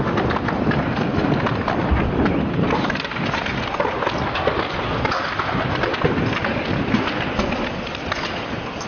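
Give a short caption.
A multi-storey car park fire burning: dense crackling with many sharp pops over a steady rushing noise.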